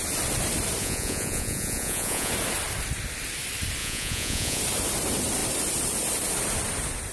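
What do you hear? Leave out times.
Black Sea surf: waves breaking and washing up at the water's edge.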